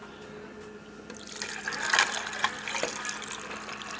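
Hot, boiled-down watermelon juice poured from a mug over ice in a tall glass. A splashing trickle starts about one and a half seconds in, with a few sharp clicks among it.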